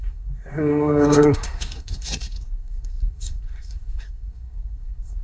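A man's held "hmm" about a second in. Around it and after it come light metallic clicks and scrapes of a caliper being slid open and set against the top of a carburettor body.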